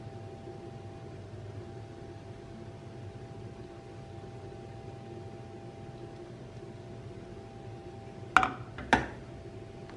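A frying pan is set back down on a gas stove's metal grate with two sharp knocks about half a second apart near the end, over a steady hum.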